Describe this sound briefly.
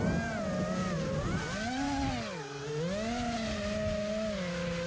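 FPV quadcopter's electric motors and propellers whining, the pitch rising and falling constantly with the throttle.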